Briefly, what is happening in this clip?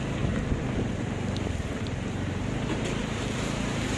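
Wind rushing over the microphone of a moving Honda Scoopy scooter, with the scooter's engine running low underneath and tyres hissing on the wet road.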